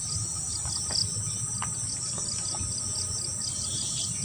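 A chorus of insects in the undergrowth: a steady high-pitched drone with quick chirps repeating at an even pace. A few faint scrapes of a spoon on a metal wok come through as the noodles are tipped out.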